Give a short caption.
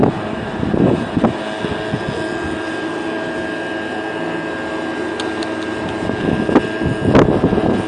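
Wind buffeting the microphone in gusts over a steady machine hum.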